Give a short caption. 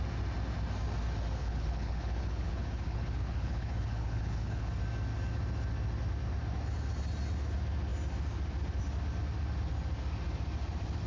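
BNSF double-stack container train rolling past.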